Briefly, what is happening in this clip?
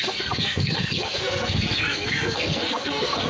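A flock of chickens clucking as they feed together, with many short overlapping calls throughout.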